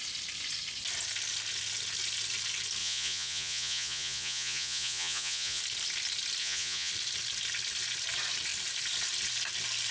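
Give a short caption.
Whole fish shallow-frying in hot oil in a pan, a steady sizzling hiss.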